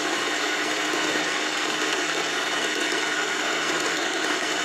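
Mini lathe running steadily while a diamond-coated burr is fed very slowly into a steel shell holder, grinding a slot. The motor hum and its constant tone sit under an even grinding hiss.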